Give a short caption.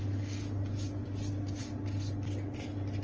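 Silicone pastry brush spreading tahini across thin layered phyllo (baklava yufka) sheets: quick, irregular soft brushing strokes over a steady low hum.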